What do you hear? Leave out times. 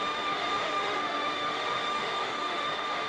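Diesel freight locomotives passing close by, their engines running with a steady high whine over a broad engine noise.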